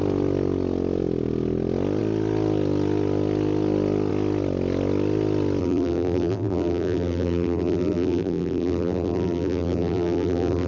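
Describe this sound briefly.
Trail motorcycle's engine running as the bike is ridden along a rough dirt track, the revs rising and falling over and over as the throttle is worked.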